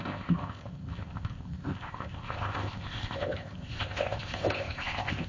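Water trickling and splashing at the side of a small outrigger boat as a hand line is hauled in with a needlefish on it, with a few stronger splashes about four seconds in. A steady low rumble runs underneath.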